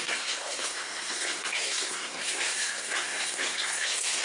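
Two people eating fried rice with their hands: soft chewing, lip smacks and small wet clicks, scattered and irregular, with one a little louder about four seconds in.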